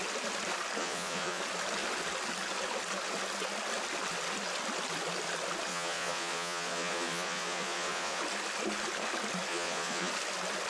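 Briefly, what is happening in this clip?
Steady rush of a stream running over rocks.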